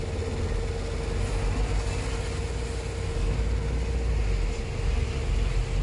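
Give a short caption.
Diesel truck traffic: a steady low engine rumble heard from inside a slowly moving vehicle as lorries pass close alongside.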